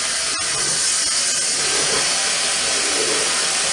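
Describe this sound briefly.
Steady hiss of water rushing through the supply plumbing as a 50-gallon electric water heater tank refills under mains pressure.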